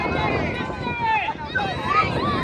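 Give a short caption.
Many people's voices shouting and calling over one another.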